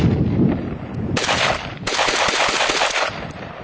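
AK-47 rifle firing on automatic in three bursts: a short one at the start, another about one and a half seconds in, and a longer one of about a second beginning two seconds in.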